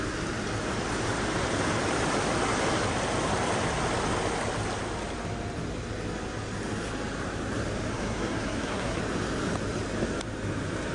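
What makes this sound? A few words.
river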